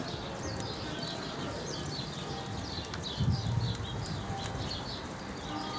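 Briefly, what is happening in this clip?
Wind buffeting the microphone.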